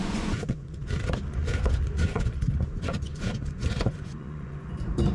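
Kitchen knife cutting an onion on a wooden cutting board: a run of irregular knocks from about a second in until about four seconds, then a couple of single knocks near the end, over a low steady hum.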